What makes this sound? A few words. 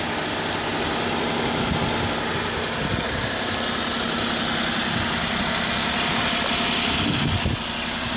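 truck engine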